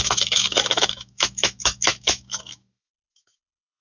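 Paper MRE instant coffee packet being handled and torn open: a dense crackle for about a second, then a run of separate crinkles and snaps that stops about three seconds in.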